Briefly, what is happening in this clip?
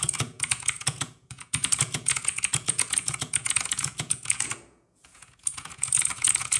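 Fast, continuous typing on an E-DRA EK361W 61-key mechanical keyboard. The first part is on Outemu Red linear switches.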